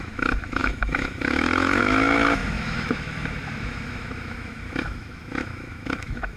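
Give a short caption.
Dirt bike engine under way, revs rising and dropping several times as the rider accelerates, with knocks and rattles from rough ground.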